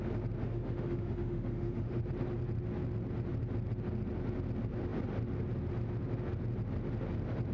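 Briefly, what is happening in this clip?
Onboard blower dryers of a Ryko SoftGloss XS 2.0 in-bay automatic car wash blowing air over the car as the gantry passes, heard from inside the car. It is a loud, steady rush of air with a constant hum.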